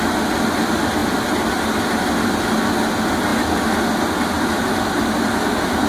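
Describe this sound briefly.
Home HVAC system's indoor blower running at its highest speed: a steady rush of air with a motor hum. The test instrument reads it as too little airflow, and the blower cannot be turned up any higher.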